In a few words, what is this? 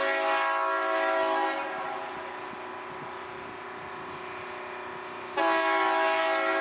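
train horn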